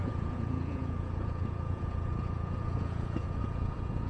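A moving vehicle's interior, with a steady low engine and road rumble and a faint, steady high whine over it.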